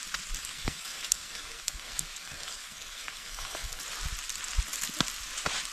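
Snow falling from snow-laden tree branches and pattering down around a person: a steady rain-like hiss with scattered soft ticks and thumps of clumps landing.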